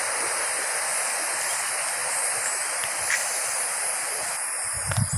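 Steady, even outdoor rushing noise with no distinct events, and a few low thumps near the end.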